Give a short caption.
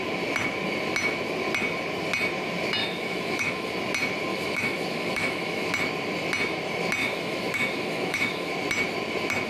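A drill press motor hums steadily.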